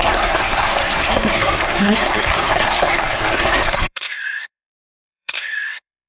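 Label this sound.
stream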